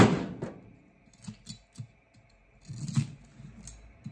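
Chinese cleaver chopping through a yellowtail's head on a cutting board: one heavy chop just after the start, then a few light knocks and taps as the blade and the head are shifted for the next cut.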